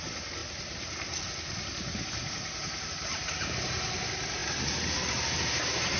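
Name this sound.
motorcycle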